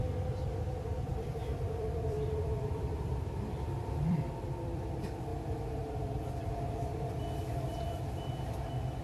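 MTR East Rail line R-Train electric multiple unit heard from inside the carriage: a steady rumble of wheels on track under the whine of the traction motors, which slowly shifts in pitch as the train slows toward a station. Near the end, a run of about five short high beeps.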